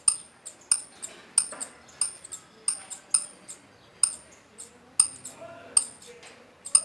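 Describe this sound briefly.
Saffron finch calling at the nest.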